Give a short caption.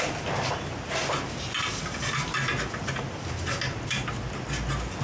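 Small metal parts of a model steam traction engine being handled and fitted by hand: irregular light clicks, taps and scrapes as a sheet-metal throatplate is set in place, over a faint low hum.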